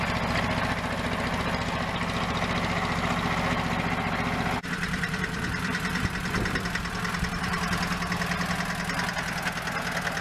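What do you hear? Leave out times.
Air-cooled single-cylinder diesel of a 1964 Deutz D15 tractor running steadily, its firing strokes coming as a fast, even knock.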